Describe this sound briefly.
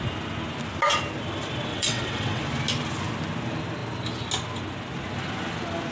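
Cooking oil heating in a nonstick kadai over a lit gas burner: a steady low hiss with a few scattered sharp clicks.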